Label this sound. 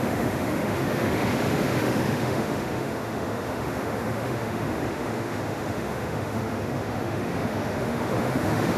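ocean waves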